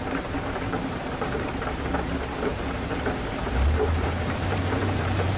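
Steady rain pattering, with the separate ticks of individual drops. Under it, a low rumble of distant thunder comes and goes and swells about three and a half seconds in.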